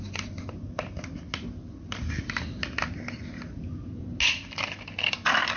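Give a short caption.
Large hollow plastic Mega Bloks building blocks clattering and clicking as they are handled and pressed together, with irregular sharp knocks throughout.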